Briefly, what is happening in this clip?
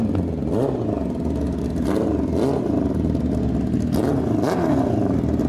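Two drag-race motorcycle engines.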